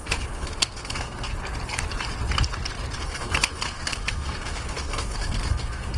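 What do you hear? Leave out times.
Chain-linked nunchucks being swung and twirled: the chain rattles and clinks, with irregular sharp clicks and a few harder cracks as the handles strike.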